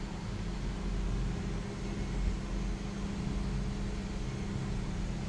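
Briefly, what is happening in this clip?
Electric water booster pumps running with a steady hum.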